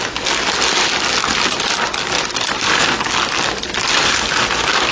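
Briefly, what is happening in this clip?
Plastic zip-top bag crinkling and rustling without pause as it is shaken and handled, tossing raw chicken tenders in seasoned flour to coat them.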